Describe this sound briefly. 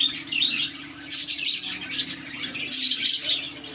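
A group of caged lovebirds chattering: a dense, continuous stream of rapid high chirps and squeaks that rises and falls in waves. A steady low hum runs underneath.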